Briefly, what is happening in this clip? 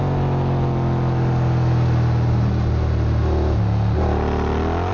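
Honda X-ADV 750's parallel-twin engine through a full Akrapovic exhaust, pulling hard at highway speed. The pitch dips and rises again a few times as the throttle eases off and comes back on.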